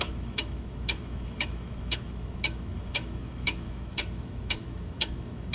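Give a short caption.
A clock ticking steadily.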